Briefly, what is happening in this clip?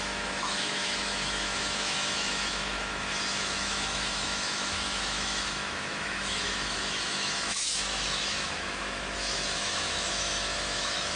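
Aquarium pump running.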